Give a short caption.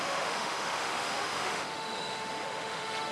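Bosch BGS21X320 bagless cylinder vacuum cleaner running steadily, a high motor whine over the rush of air as it cleans a hard floor.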